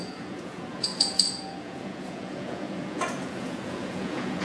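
Metal measuring spoons clinking against a small glass spice jar: three quick light clinks about a second in, then single clinks a little after three seconds and near the end.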